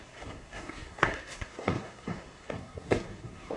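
Footsteps of a person walking through the house: about five irregular soft thumps.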